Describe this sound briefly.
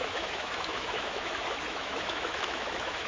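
Running river water, a steady rushing and trickling that goes on without a break.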